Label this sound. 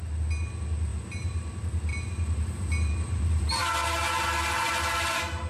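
diesel locomotive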